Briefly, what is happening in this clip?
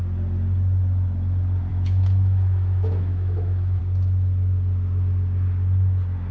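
2016 Dodge Charger SXT's 3.6-litre V6 running through a Flowmaster Super 44 muffler with the rear resonators deleted, idling steadily with a deep tone.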